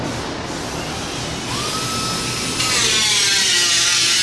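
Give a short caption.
Power tool running.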